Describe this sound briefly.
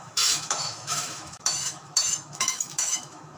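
A slotted metal spatula scrapes freshly roasted dal out of a metal kadai into a steel plate. There are about six quick scrapes, with the dry lentils clattering against the metal.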